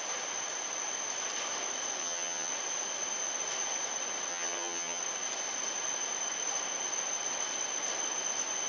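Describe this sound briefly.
E7-series Shinkansen train pulling slowly into a station platform in heavy rain.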